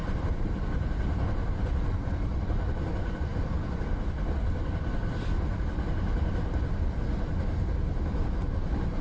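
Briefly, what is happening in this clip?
Hankyu electric train running steadily along the line, heard from inside the leading car: a continuous low rumble of wheels on rail with a faint steady high tone.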